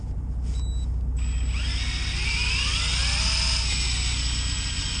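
Electric fishing reel winding in line: a short beep about a second in, then the motor starts up and whines, rising in pitch as it speeds up, as the rig is reeled up from the bottom.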